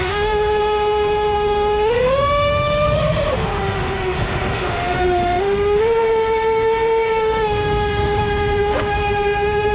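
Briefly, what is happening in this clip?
Leopard 4082 2000kv brushless motor in a Dominator RC boat running at speed, a steady whine with overtones over a constant low noise.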